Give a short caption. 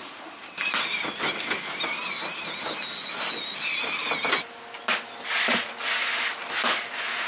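Hands spreading flour over a thin sheet of rolled-out dough on a wooden board: a soft rubbing hiss broken by a few sharp taps.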